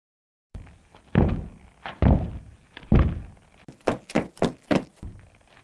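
Heavy thudding footsteps: single thuds about once a second, with a quicker run of four near the middle.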